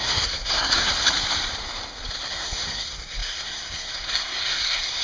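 Skis sliding and scraping over soft spring snow on a downhill run, mixed with wind rumbling on the microphone.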